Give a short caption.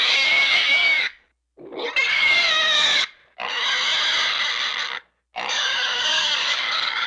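Animal calls in two runs.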